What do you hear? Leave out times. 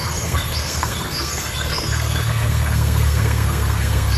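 Steady rushing of a small stream flowing over rocks.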